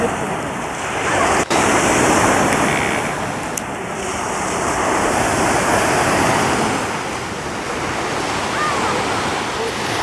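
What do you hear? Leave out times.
Small sea waves breaking and washing up a gravelly beach.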